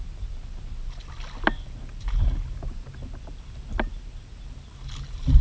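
Handling noise on the hull of a small plastic fishing boat while a fish is netted: sharp knocks about one and a half seconds in and again about four seconds in, and low thumps between them and near the end, over a low rumble.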